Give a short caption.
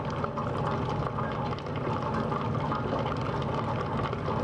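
Fetco commercial coffee brewer running a brew cycle: hot water running steadily from the spray head into the brew basket.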